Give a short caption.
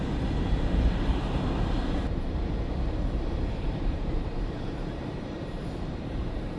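Loud, steady aircraft engine noise on an airfield, a dense rush over a deep rumble.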